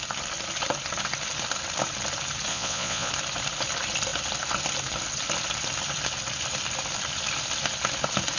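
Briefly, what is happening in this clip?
Pieces of hairtail sizzling in a ridged grill pan: a steady frying hiss with many small crackles and pops.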